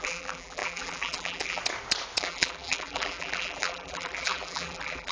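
Audience applauding, a dense patter of hand claps with a few sharp ones standing out; it starts just after the beginning and dies away near the end.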